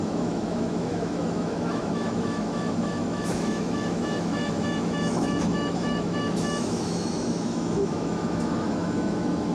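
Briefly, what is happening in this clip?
Manchester Metrolink T68 tram heard from inside the car while running: a steady rumble with a constant low hum.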